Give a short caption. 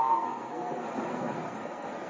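Swimming-pool hall ambience: a steady, echoing murmur of spectators and water.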